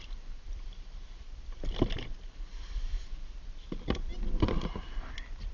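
Handling noise on a plastic fishing kayak: a few scattered knocks and clunks of gear and a freshly caught fish against the hull, over a steady low rumble.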